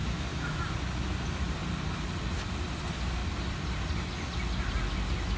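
Steady low rumble of engine or traffic noise, with faint short bird chirps about half a second in and again near the end.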